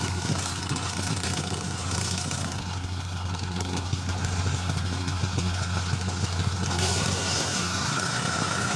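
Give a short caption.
A small air-cooled engine runs steadily, driving a hydraulic crimping pump.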